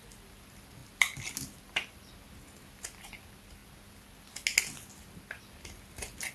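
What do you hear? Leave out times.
Box cutter blade shaving and slicing a dry, hard bar of striped soap held in the hand.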